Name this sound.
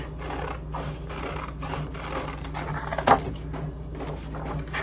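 scissors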